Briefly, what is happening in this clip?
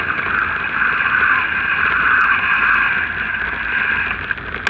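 Steady ride noise from a camera mounted on a moving bicycle on a paved path: wind and rolling noise, with several sharp knocks as the bike goes over bumps.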